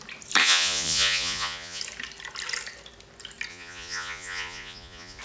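Wet slurping, sucking and squelching as a soft, juicy chili-oil-soaked piece of seafood is bitten and sucked at, with juice dripping, in irregular bursts that are loudest about half a second in.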